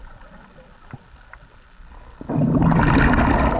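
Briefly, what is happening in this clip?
Underwater camera sound: a muffled water rumble with several loud surges of bubbling and gurgling.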